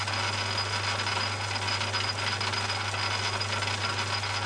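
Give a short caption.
Myford ML7 lathe running at low speed, turning a paint tin loaded with nuts, bolts and bar ends that clank and rattle continuously against the tin as they churn the Hammerite paint; the clanking is the sign that the paint is mixed.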